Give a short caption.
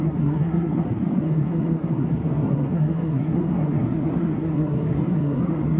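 Steady low drone inside the cabin of an Airbus A319 on the ground, its jet engines at idle with the cabin air system running. The level holds even, with no spool-up for takeoff.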